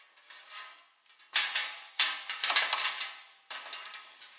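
Mild steel sheet scraping and clattering on a steel-topped bench as it is slid back into a hand-lever notcher. The sound is loudest from about one and a half seconds in, for about two seconds, with a few lighter knocks after.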